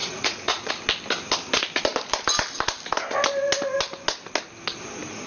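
A rapid, irregular series of sharp clicks, several a second, lasting about five seconds, with a brief steady tone about three seconds in.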